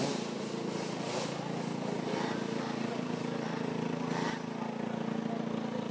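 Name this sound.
dirt bike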